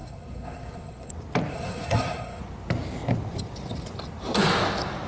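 A few scattered sharp plastic clicks and taps, the loudest single snap about four and a half seconds in, as the plastic front grille of a Polaris RZR XP 1000 and its wiring connectors are handled and fitted into the front fascia.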